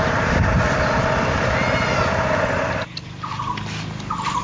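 A steady drone with a held tone and a low rumble, like a running engine, stops abruptly about three seconds in. Then a turkey gobbles twice in short calls.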